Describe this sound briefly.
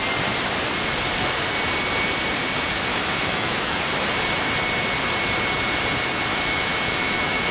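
Handmade turbojet engine running at a steady speed.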